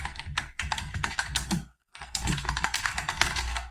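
Rapid typing on a computer keyboard: a fast run of keystrokes, with a brief break about halfway.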